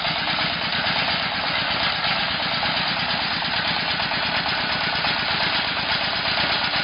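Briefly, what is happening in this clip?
Engine of a homemade hydraulic stump-pulling machine running steadily with a fast, even beat.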